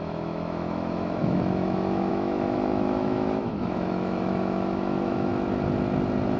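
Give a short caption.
BMW G 310 R's single-cylinder engine through its stock Euro 5 exhaust, heard from the rider's seat. The engine note falls as the throttle eases off.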